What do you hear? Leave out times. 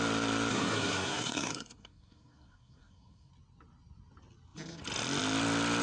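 Radio-controlled model airplane's small glow-fuel engine, cranked with a handheld electric starter in a short burst that stops.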